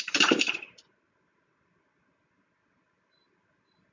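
A short voice sound over the video-call audio in the first second, then near silence.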